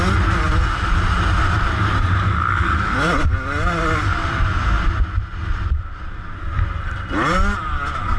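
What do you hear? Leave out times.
2009 Yamaha YZ125 single-cylinder two-stroke engine ridden slowly, its revs rising and falling again and again with the throttle, over a heavy low rumble of wind on the helmet-camera microphone.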